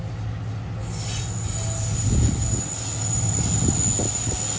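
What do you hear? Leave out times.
Diesel shunting locomotive hauling a freight train past, its engine growing louder as it draws near.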